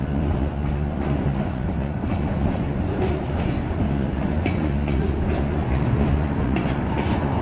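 Mixed manifest freight train's cars rolling past: a steady low rumble of steel wheels on rail, with a few scattered light clicks.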